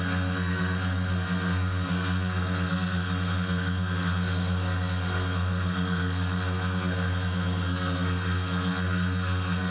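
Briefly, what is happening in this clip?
Original DJI Phantom 1 quadcopter's four electric motors and propellers whirring at hover, a loud, steady hum with an even pitch, heard up close from the drone itself.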